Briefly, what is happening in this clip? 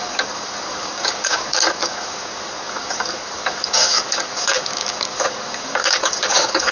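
A steel carpenter's square and pine boards being handled, set down and slid on a wooden workbench: a scatter of light clinks and knocks.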